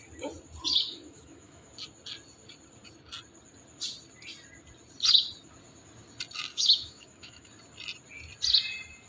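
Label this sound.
bird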